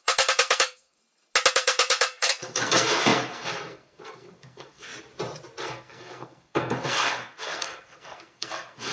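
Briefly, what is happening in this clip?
A hand block rubbed back and forth over a bare sheet-steel fender patch in scraping strokes, as the weld area is smoothed for high and low spots.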